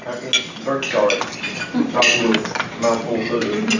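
Cutlery clinking on plates and dishes at dining tables, with a few sharp clinks about half a second and two seconds in, over the murmur of diners talking.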